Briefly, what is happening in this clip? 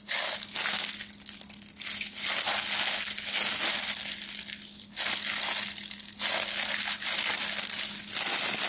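Clear disposable plastic glove crinkling and rustling in irregular bursts as a gloved hand squeezes water out of a bundle of blanched scallions, stripping down along the stalks. A faint steady hum runs underneath.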